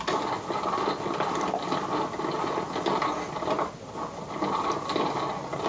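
Lathe chuck being turned with a T-handle chuck key: a continuous gritty metal scraping as the key works the chuck, with sharp clicks as it is reseated and a short break about three and a half seconds in.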